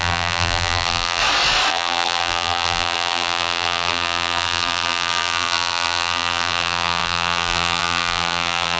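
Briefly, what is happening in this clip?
Corded circular saw running under load, cutting lengthwise through a pine board in one long continuous cut.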